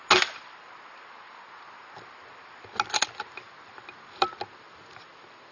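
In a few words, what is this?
air rifle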